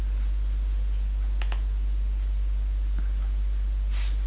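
Remote-control buttons being pressed: a faint double click about one and a half seconds in and a sharper click near the end. A steady low hum runs underneath.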